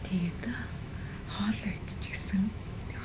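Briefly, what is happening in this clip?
A woman speaking softly, mostly in a whisper.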